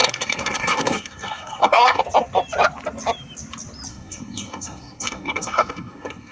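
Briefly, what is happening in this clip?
A flock of chickens clucking, short calls coming one after another.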